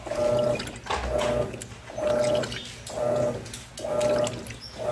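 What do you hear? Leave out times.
Electrolux Turbo Economia top-load washing machine agitating.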